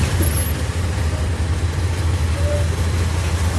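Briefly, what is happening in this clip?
Jeepney's diesel engine running under way, heard from inside the cab.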